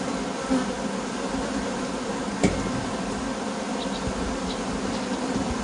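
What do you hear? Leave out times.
Honeybees buzzing in a steady, even hum over an open hive.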